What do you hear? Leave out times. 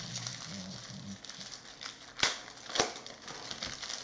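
Topps Chrome trading cards being handled and sorted by hand: a steady rustle of sliding card stock broken by frequent sharp, irregular clicks as cards are flipped and set down on stacks.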